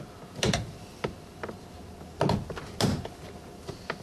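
Plastic interior door-handle trim on a Ford F-150 door panel being pried loose, giving sharp clicks and knocks: three louder snaps, about two-thirds of a second in, near two and a half seconds, and just after three seconds, with a couple of fainter ticks between.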